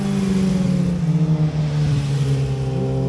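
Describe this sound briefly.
Sport motorcycles riding through a hairpin bend, engine pitch falling and rising as riders roll off and open the throttle. Several separate passes, the sound jumping abruptly from one to the next.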